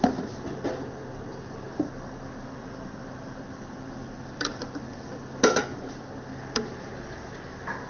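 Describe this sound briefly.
Cooking at a griddle: a steady sizzle and hum, broken by about a dozen sharp clicks and knocks of metal utensils against the griddle and dishes.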